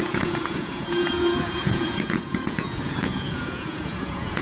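Aerial fireworks bursting in a series of sharp bangs and crackles. A few come just after the start, a quick cluster about two seconds in, a single bang a little after three seconds, and another near the end.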